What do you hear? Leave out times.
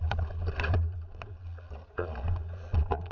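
Wind buffeting a handlebar-mounted action camera's microphone as a mountain bike rides a dirt singletrack, with rattles and knocks from the bike over the rough trail.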